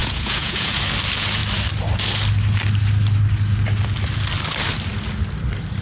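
Burdock stalks being cut and handled among dry leaves, three short sharp sounds over a steady low background of road noise.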